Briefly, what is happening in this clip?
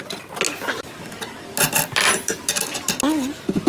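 Steel hex nuts and a threaded rod clinking and scraping as they are handled.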